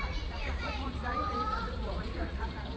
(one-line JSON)
{"title": "Lanzhou Park, Datong Dist., Taipei City - in the Park", "date": "2017-04-09 16:39:00", "description": "in the Park, sound of the birds, Traffic sound, frog sings", "latitude": "25.06", "longitude": "121.52", "altitude": "11", "timezone": "Asia/Taipei"}